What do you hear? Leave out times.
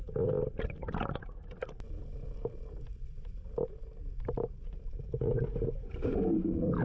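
Water heard through a camera mounted on a fish landing net as the net is plunged underwater: muffled gurgling and low rumbling with many sharp knocks and scrapes against the housing.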